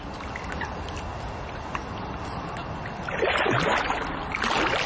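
Water splashing in the shallow margin as a large mirror carp is lowered back in and kicks away: two bursts of splashing, the first about three and a half seconds in and the louder, the second about five seconds in.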